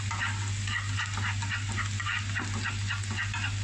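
Minced garlic and chopped chili frying in oil in a nonstick pan, sizzling with quick irregular crackles and pops as chopsticks stir them around. A steady low hum runs underneath.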